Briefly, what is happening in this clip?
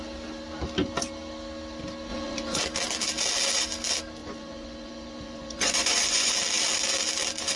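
MIG welder stitch-welding a repair on a car's steel rear floor tunnel.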